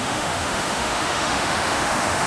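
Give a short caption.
Water pouring over a concrete dam spillway.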